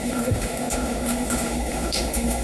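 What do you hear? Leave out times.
A bathroom sink tap running a thin stream of water, faint and steady, with small irregular splashes and drips.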